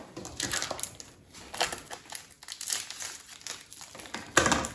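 Thin plastic packaging of a frozen tilapia fillet crinkling as it is snipped open with scissors and pulled apart. The crinkles come irregularly and are loudest near the end.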